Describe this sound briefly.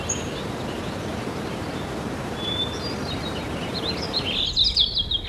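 Several birds chirping and singing in quick, varied high phrases over a steady background hiss.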